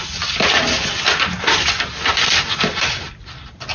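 Paper sewing pattern being handled and cut with scissors: irregular rustles and short snips, dropping away briefly near the end.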